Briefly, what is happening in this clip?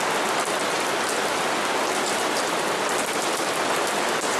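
Gentle, light rain falling steadily: an even hiss of rain with scattered single drop ticks.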